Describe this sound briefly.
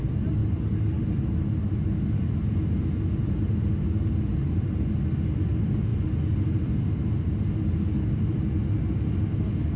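Cabin noise of a Boeing 777-300ER climbing out just after takeoff: its GE90 engines at climb power and the rushing airflow, heard from a seat over the wing as a loud, steady low drone.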